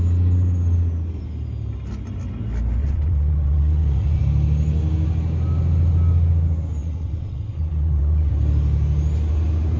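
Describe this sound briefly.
Peterbilt semi truck's diesel engine pulling under load through four gear changes. The revs climb between shifts and drop briefly at each one, and a high whistle rises and falls with the revs.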